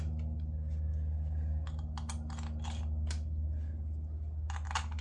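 Light clicks and taps of small parts and hand tools being handled during reassembly, several close together in the middle and a short cluster near the end, over a steady low hum.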